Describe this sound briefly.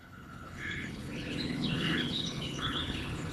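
Large birds giving short series of harsh, repeated calls, with small songbirds chirping between them, over a low steady rumble.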